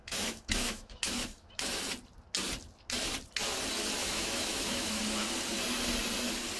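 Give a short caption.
Garden hose spray wand shooting water against a glass door.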